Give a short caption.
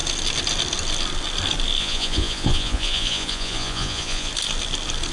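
Dirt bike ridden slowly over a pine-needle forest floor.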